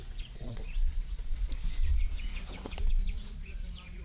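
Young men laughing and chuckling, broken voice sounds with no clear words, over a few loud low thumps from a couple of seconds in.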